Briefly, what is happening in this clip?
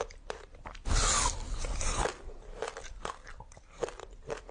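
Close-miked bites and crunching chews of frozen basil-seed ice.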